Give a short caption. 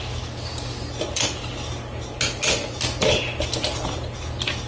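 Hand wrench running new lug bolts down onto a tractor's front wheel hub: bursts of quick metallic clicks and rattles as the handle is worked, with short pauses between bolts.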